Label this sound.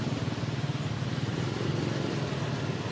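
background noise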